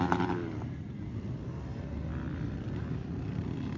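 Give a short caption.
Motocross dirt bike engines revving and changing pitch as the bikes race round the track.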